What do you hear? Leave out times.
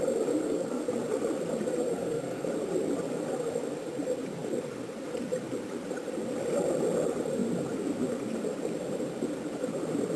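Continuous underwater bubbling and gurgling, swelling now and then, from air streaming out of sea-walk diving helmets.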